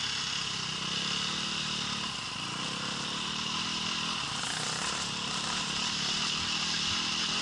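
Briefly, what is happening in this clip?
Off-road vehicle engine running under changing throttle, its pitch rising and falling, over a steady high hiss.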